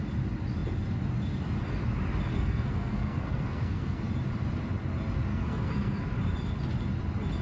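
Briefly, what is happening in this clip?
Cabin sound of a Volvo B9SALF articulated bus under way: its Volvo D9B diesel and Voith automatic gearbox running under a steady low rumble of road noise.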